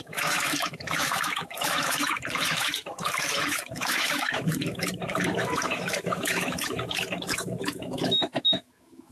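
Electrolux LTM15 top-load washing machine agitating a king-size duvet in sudsy water: rhythmic sloshing and splashing, about two strokes a second. The churning stops abruptly about eight and a half seconds in.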